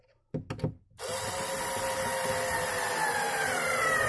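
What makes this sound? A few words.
cordless screwdriver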